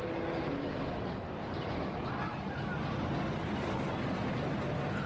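Vekoma suspended looping roller coaster train rumbling along its steel track, a steady rush that slowly grows louder.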